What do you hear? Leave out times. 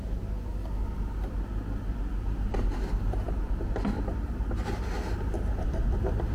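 Steady low rumble of room or handling noise, with a few sharp plastic clicks.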